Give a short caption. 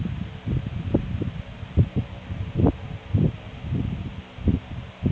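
Cabin noise inside a passenger e-jeep.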